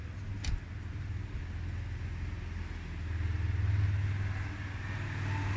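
Low background rumble that swells to its loudest about four seconds in and then eases, with one sharp click just under a second in.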